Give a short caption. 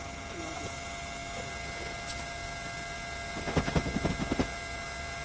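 Steady electric hum made of several held tones.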